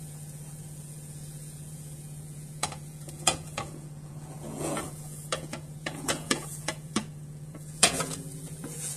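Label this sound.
frying pan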